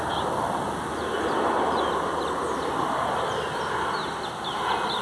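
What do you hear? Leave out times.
Distant jet engine noise from a Boeing 737-300's CFM56 turbofans as the airliner comes in on approach.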